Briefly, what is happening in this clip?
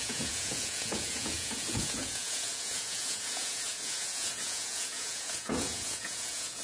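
Chopped onions, carrots and green beans sautéing in hot oil in a non-stick pan, a steady sizzle. A wooden spatula stirs them.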